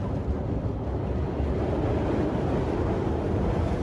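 Mine-train roller coaster running at speed: a steady rush of wind on the microphone over the rumble of the train on its track.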